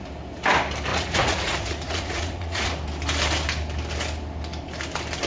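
Plastic packaging crinkling and rustling in the hands, in irregular crackles that start sharply about a second in, over a low steady hum.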